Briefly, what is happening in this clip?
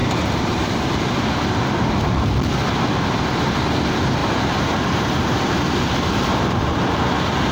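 Steady road noise inside a moving car on a rain-wet road: tyres on wet asphalt and the car running.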